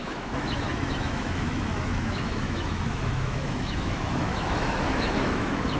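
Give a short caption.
Street ambience: steady traffic and vehicle engines running.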